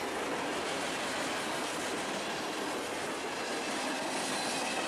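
Freight train cars (tank cars and covered hoppers) rolling past close by: a loud, steady rush of steel wheels on the rails.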